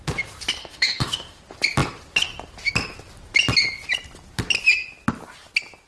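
A basketball being dribbled on a hard outdoor court, bouncing about twice a second, with short high sneaker squeaks after many of the bounces. The bounces grow fainter and sparser near the end.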